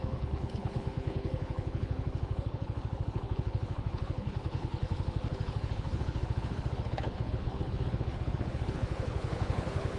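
Motorcycle engine running steadily as the bike is ridden, with an even, rapid low pulse.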